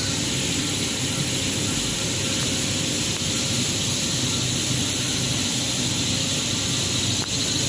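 Printing machine for polypropylene woven bag fabric running steadily, its rollers carrying the printed fabric web: a loud, even mechanical noise with a faint steady tone.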